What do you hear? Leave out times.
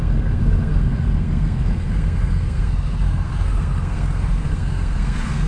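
Steady low engine and road drone heard inside a small car's cabin while driving slowly, at about 22 km/h, close behind a diesel farm tractor.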